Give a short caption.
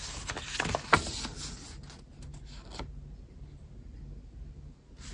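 Paper and cardboard being handled: a folded printed manual rustling and crinkling as it is taken from the box and unfolded, with a few sharp taps and knocks.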